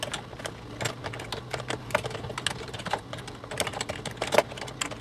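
Typing on a computer keyboard: an irregular run of key clicks, several a second.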